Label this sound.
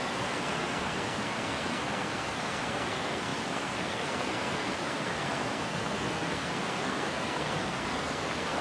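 stream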